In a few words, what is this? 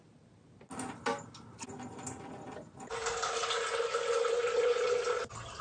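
faucet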